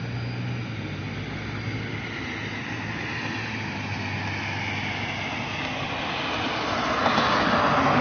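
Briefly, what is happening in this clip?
Highway traffic going by on a concrete road.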